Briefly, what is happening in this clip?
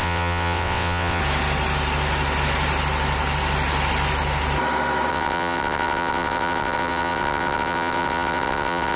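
Concrete boom pump truck's diesel engine running steadily while pumping concrete, a continuous mechanical drone.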